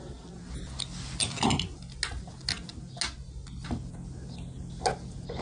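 Small plastic screen clamps clicking and tapping against a phone's frame as they are fitted and adjusted on its corners to hold a freshly glued screen: about six sharp, short clicks at uneven spacing, the loudest near one and a half seconds in.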